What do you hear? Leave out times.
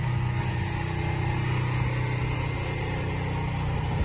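Generator engine running steadily at a constant speed.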